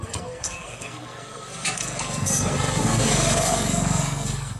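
A motor vehicle passing by: a rumbling engine noise that swells up after about two and a half seconds, peaks, and fades away near the end. A few sharp clinks come just before it.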